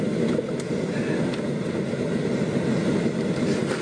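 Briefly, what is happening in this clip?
Steady low vehicle engine rumble, heard from inside an armoured vehicle lying on its side.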